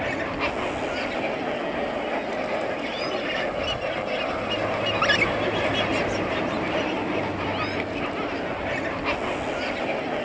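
A large flock of lesser flamingos calling together: a continuous dense, goose-like honking babble, with one louder call about five seconds in.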